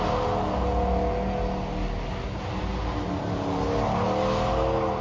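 Truck engine running hard, its pitch rising about four seconds in and starting to drop near the end.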